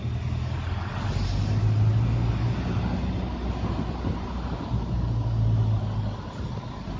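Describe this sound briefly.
Bus engine running as the bus moves, heard from inside: a steady low rumble that swells and eases.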